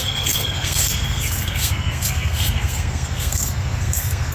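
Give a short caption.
Outdoor ambience.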